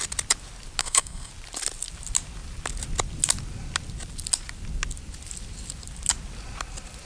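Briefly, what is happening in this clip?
Knife whittling a wooden stick.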